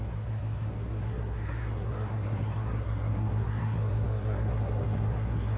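Steady low drone of an approaching diesel locomotive hauling the Sperry rail-testing train, with a duck quacking a few times faintly around one and a half to three and a half seconds in.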